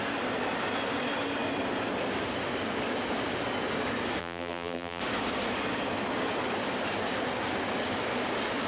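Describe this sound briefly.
Double-stack container freight train passing close by on the near track: a steady, loud noise of steel wheels running on the rails.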